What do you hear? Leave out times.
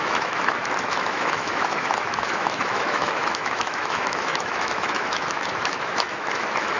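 Audience applauding steadily: many hands clapping together in an even, unbroken wash of claps.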